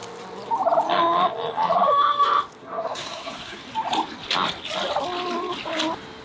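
Farmyard poultry calling in two bouts, about half a second in and again around three and a half seconds in: turkeys gobbling in quavering bursts among other fowl calls.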